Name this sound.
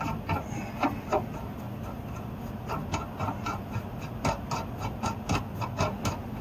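tie rod end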